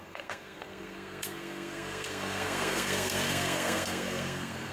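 A motor vehicle passing by, its engine noise swelling to its loudest about three and a half seconds in and then fading. A few sharp clicks come from an amplifier circuit board being handled.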